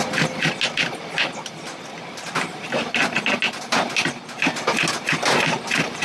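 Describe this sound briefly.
Irregular kitchen clinks and knocks: a utensil against an aluminium wok of simmering ground pork, and a knife chopping on a wooden cutting board.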